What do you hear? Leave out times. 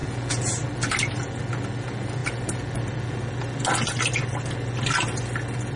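American bullfrog splashing in a shallow bowl of water as it feeds on feeder fish.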